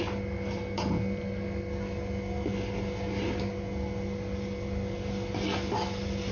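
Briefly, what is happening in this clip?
A steel spoon stirring milk in a steel saucepan, giving a few light scrapes and taps against the pot, over a steady hum.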